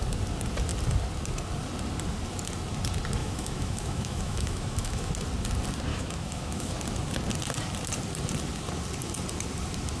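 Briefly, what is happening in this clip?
Wood campfire embers crackling.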